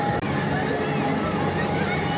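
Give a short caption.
People's voices and chatter over a steady hum, with a thin held tone running under them.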